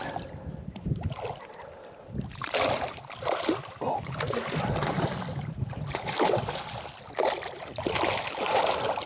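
Irregular rustling, swishing and knocking from handling a fishing rod and reel while a small jewfish is wound in and landed, over wind noise on the microphone.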